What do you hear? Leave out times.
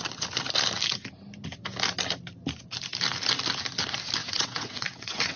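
Paper banknotes handled by hand: folded bills crinkling and rustling in a steady run of small crackles as they are straightened out and sorted into piles.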